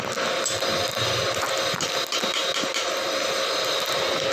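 Stick-welding arc from a small Ryu 120 A welding machine, crackling and sputtering irregularly as the electrode burns on thin steel, over a steady hiss with a faint steady tone underneath.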